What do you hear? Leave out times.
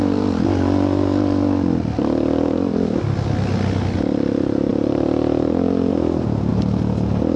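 Single-cylinder off-road engine of the ridden machine running on a dirt trail, its pitch rising and falling as the throttle opens and closes, with clattering knocks from the machine over bumps.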